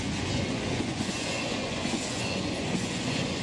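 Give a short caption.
Intermodal freight cars loaded with highway trailers rolling steadily past at close range: a continuous rumble of wheels on rail with the clickety-clack of wheels striking rail joints.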